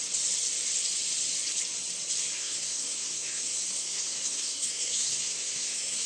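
Kitchen sink faucet running a steady stream that splashes over cupped hands into the sink basin.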